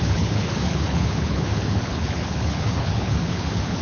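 Steady rushing noise of wind on the microphone and the churning propeller wake behind the stern of a river cruise ship, with a heavy, uneven low rumble.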